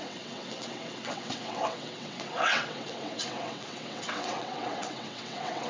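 Miniature Pinscher yelping and whimpering: a few short high yips, the loudest about two and a half seconds in, and a softer, longer whine near the end.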